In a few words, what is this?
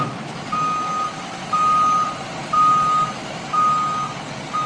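reversing alarm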